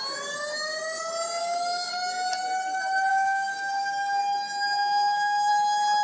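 A siren winding up, its pitch rising and then levelling off into a steady held wail.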